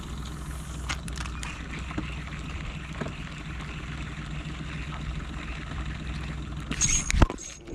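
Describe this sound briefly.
A steady low hum runs under faint clicks and light knocks as a spinning reel is cranked to wind in fishing line.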